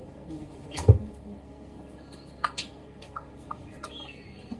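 Kitchen handling sounds: one dull thump about a second in, then scattered light clicks and taps of a knife and dishes, with a few faint high squeaks near the end.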